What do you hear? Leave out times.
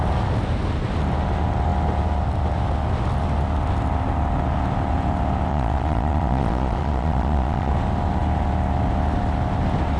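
Kawasaki Vulcan 900's V-twin engine running steadily at highway cruising speed, with wind and road noise on the helmet or bike-mounted camera's microphone.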